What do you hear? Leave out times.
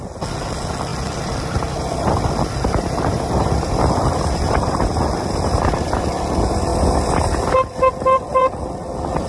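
Yamaha R15 V3 motorcycle riding along a highway, with engine noise and wind rushing over the microphone as it gains speed.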